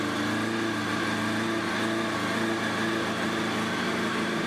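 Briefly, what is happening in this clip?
Honda VFR1200F's V4 engine, fitted with an aftermarket exhaust, idling steadily just after being started.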